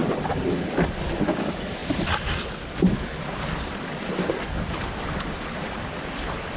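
Water moving around a canoe on a shallow river as it is paddled, with a few short knocks from the paddle and hull and wind on the microphone.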